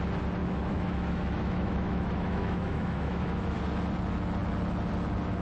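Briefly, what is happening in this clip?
Paramotor trike's engine and propeller running steadily at flying power, loud and close, a constant buzzing drone that holds one pitch throughout.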